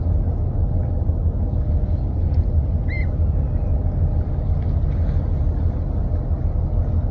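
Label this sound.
container ship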